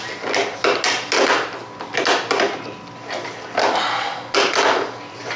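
Irregular clicks and clinks of small parts and a hand tool being handled on a workbench: about a dozen sharp ticks and knocks, some in quick pairs, with quiet gaps between.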